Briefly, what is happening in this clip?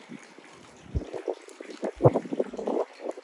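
Propane-fired melting furnace burning, its flame noise rising and falling unevenly, while a steel rod pushes scrap copper wire down into the hot crucible.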